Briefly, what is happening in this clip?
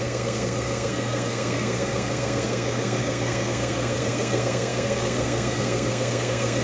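Belt sander running with a steady motor hum while a knife-handle block is pressed against the sanding belt, giving a rubbing, hissing grind.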